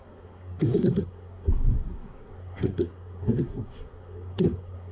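Small metal parts of a fishing reel's rod clamp (a screw, washers and wing nuts) clinking as they are handled and set down, about five separate clicks, the sharpest about a second in and near the end.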